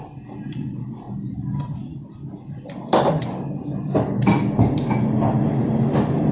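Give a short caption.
Eating at the table: light clicks and taps of fingers and food against a dinner plate as barbecue is picked up by hand and eaten.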